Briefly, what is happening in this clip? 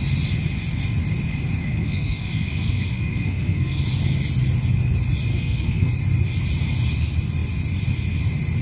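Night insect chorus.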